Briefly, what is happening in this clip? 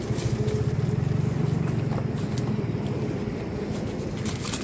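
A steady low rumble of handling and wind noise on a phone camera's microphone as it is carried through leafy bushes, with some rustling.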